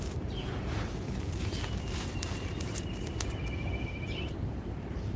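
Dry cement dust and gritty crumbs trickling and pattering from a hand onto loose rubble, with small scattered clicks of falling grit over a steady low rumble.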